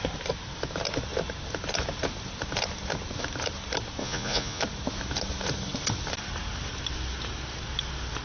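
A hydraulic bottle jack being hand-pumped under a wooden beam as it takes the load of a garage, giving irregular sharp metallic clicks and creaks, about one or two a second, with one louder snap about two-thirds of the way through.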